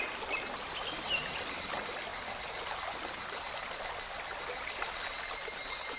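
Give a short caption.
Shallow, slow clear stream babbling steadily over a pebble bed, with cicadas singing on and off in a steady pulsing drone.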